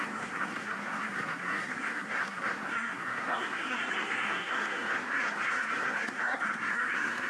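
A flock of ducks quacking continuously, many short calls overlapping into a dense, steady chatter.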